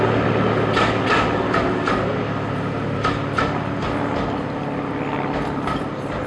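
Wheels of passing railway coaches clicking over rail joints in quick pairs, over a steady rolling rumble. The clicks grow fainter and the rumble fades as the train draws away.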